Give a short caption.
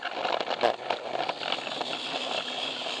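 Plarail toy train running along plastic track: a steady rattling run from the small battery motor and gears, with frequent sharp clicks and knocks as the wheels cross the track joints.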